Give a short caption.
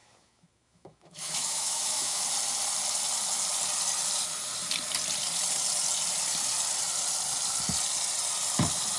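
Kitchen faucet running into a stainless steel sink while a glass bottle is rinsed out by hand.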